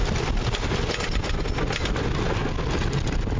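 Wooden roller coaster train running at speed on its track: a steady loud rumble with rapid clatter, under heavy wind buffeting on the microphone.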